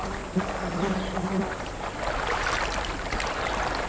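A flying insect buzzing close by for a second or so, followed by faint splashing and crackling of shallow river water stirred by wading legs and a camera pole.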